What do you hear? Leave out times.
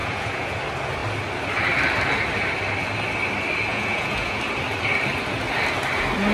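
Lionel O scale model trains running on the layout, a Santa Fe 0-6-0 steam switcher with boxcars and the Hogwarts Express: a steady rolling of wheels and motors on the track, with a few brief louder moments.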